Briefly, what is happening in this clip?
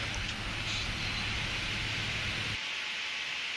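Steady jet airliner noise on the apron, a low hum under a broad hiss.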